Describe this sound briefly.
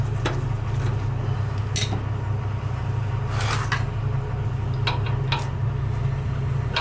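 Scattered clicks, scrapes and metal-on-metal clinks of a screwdriver and parts as the head assembly is unfastened and pulled from a Riello oil burner's housing.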